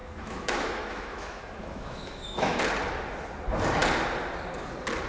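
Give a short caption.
Squash rally: the ball smacked by rackets and hitting the court walls, about six sharp hits with echo.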